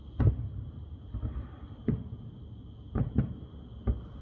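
Aerial firework shells bursting: five booms in about four seconds, the loudest about half a second in and two in quick succession about three seconds in.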